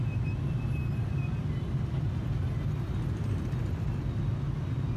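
Dense city street traffic, mostly motorbikes and scooters with cars and a bus among them, passing in a steady, loud low rumble of many engines.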